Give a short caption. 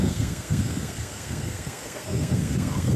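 Steady hiss of a fountain's splashing water, with several strong gusts of wind buffeting the microphone as low rumbles, and faint voices of people nearby.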